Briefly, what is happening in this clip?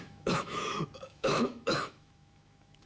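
A man coughing: four short, loud coughs in two pairs.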